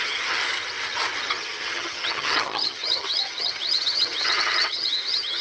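A bird calling in quick series of short, high chirps, several a second, over a steady outdoor hiss. The chirping stops near the start and picks up again about two seconds in.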